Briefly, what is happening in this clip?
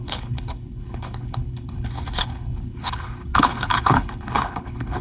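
Clear plastic lure packaging crinkling and clicking as a soft swimbait is handled and fitted back into it.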